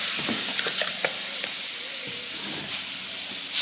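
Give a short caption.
Baking soda and vinegar reaction fizzing as foam spills out of a bottle volcano, a steady soft hiss of bursting bubbles.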